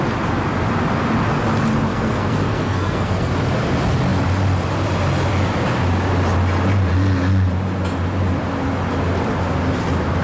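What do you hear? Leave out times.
A steady, loud, machine-like noise with a low hum.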